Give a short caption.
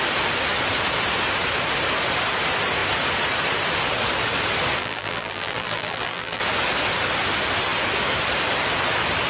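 Waterfall and shallow rocky stream rushing: a steady, even hiss of falling and running water that does not change.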